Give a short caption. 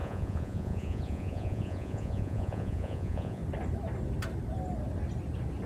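Outdoor garden ambience: faint birds chirping in scattered short calls over a steady low rumble.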